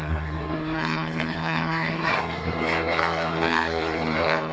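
Aerobatic biplane's propeller engine running as it dives overhead trailing smoke: a steady pitched engine note with many harmonics.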